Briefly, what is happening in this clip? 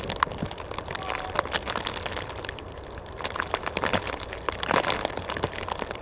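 Outdoor snowfall ambience: a soft hiss with many small, irregular ticks and taps of snow falling on branches and twigs.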